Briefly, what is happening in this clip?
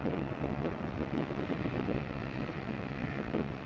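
Twin rear-mounted Rolls-Royce AE 3007 turbofans of an Embraer ERJ-145 running up for takeoff.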